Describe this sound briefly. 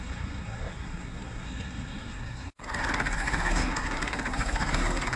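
Diesel engines running through several abrupt cuts. First a JCB 3DX backhoe loader moves over a field.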